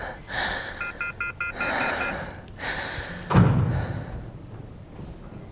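Mobile phone keypad beeping in a quick run of about seven short tones as a number is dialled, amid heavy breathing. About three and a half seconds in, a dull thump, the loudest sound here.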